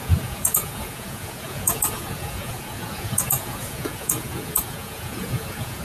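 Computer mouse clicking: a handful of sharp clicks, three of them in quick pairs, over a near-silent room hush.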